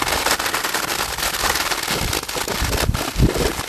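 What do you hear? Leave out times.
Sand mixed with sodium silicate being rubbed and spread by a gloved hand across a flat board, a dense gritty scraping full of fine crackles.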